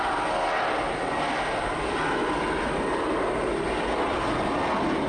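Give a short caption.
Boeing 737 jet airliner's twin engines at takeoff power during the takeoff roll.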